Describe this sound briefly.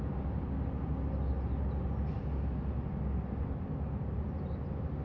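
Steady low rumble and drone of a loaded inland tanker barge's diesel engine as it passes, with a few faint high chirps over it.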